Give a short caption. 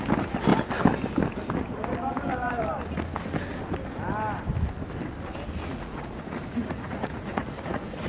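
Many runners' footsteps slapping on asphalt as a pack of half-marathon runners passes, a dense, continuous patter of running shoes, with voices in the background.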